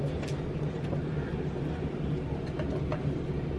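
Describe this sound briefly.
Steady low hum of a bathroom exhaust fan, with a few brief clicks and rustles from handling near the microphone.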